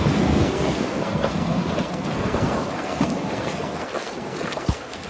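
Small Gulf of Mexico waves breaking and washing up the sand, a steady rush of surf with wind on the microphone, easing off slightly near the end.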